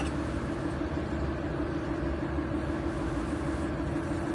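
Steady machine hum with a low rumble from the handheld laser welding machine running idle between welds. A light tap near the start as the stainless steel workpiece is handled.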